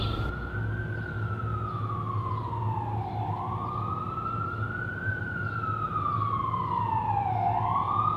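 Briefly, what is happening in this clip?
Street ambience with low traffic rumble.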